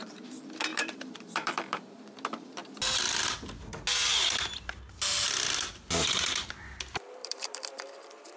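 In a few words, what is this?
screwdriver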